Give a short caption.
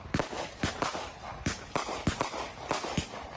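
Consumer 1.4G firework cakes firing.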